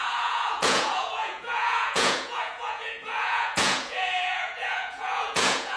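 Four loud bangs, each a little further apart than the last, over a continuous crowd-like murmur.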